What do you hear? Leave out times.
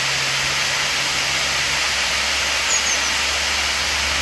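A steady, even rushing hiss.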